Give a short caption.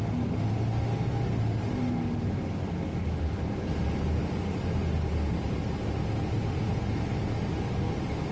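Cabin sound of a 2012 Gillig Advantage low-floor transit bus under way.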